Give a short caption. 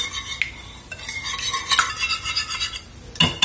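A wire whisk beating buttermilk and eggs in a glass baking dish: a steady scratchy swishing with many small ticks of the wires against the glass. It ends in a few sharp taps as the whisk is knocked against the dish.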